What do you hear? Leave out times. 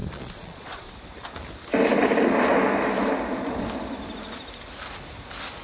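Machine-gun fire in two long bursts.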